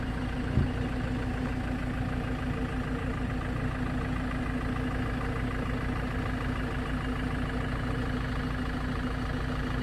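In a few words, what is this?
van engine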